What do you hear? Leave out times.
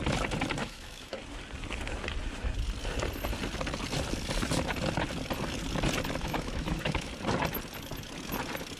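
Wind rushing over the camera microphone and a mountain bike rattling over a rough trail, with short knocks as it hits bumps.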